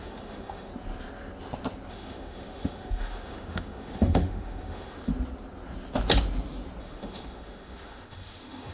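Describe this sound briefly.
Irregular knocks and thumps inside a passenger railway carriage.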